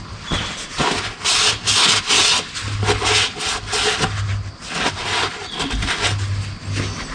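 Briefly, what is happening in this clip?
Blue paper shop towel rubbing and rustling as it wipes out the bore of a tractor power steering cylinder housing, in short irregular scrubbing strokes.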